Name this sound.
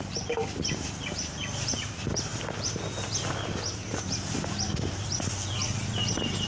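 bird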